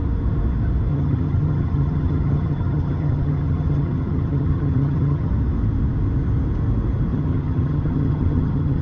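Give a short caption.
Steady in-cabin rumble of a Boeing 737 MAX 8 on final approach, heard from a window seat: airflow noise and the hum of its CFM LEAP-1B engines.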